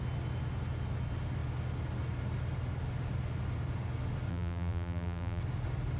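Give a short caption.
LOTES city bus engine idling, heard from inside the passenger cabin as a steady low hum while the bus stands still.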